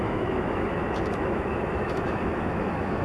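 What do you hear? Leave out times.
Boeing 747SP's four jet engines running steadily through touchdown and the landing roll.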